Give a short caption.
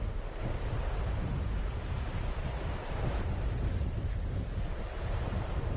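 Wind buffeting the microphone in a low, steady rumble over the constant rush of a fast mountain-river riffle.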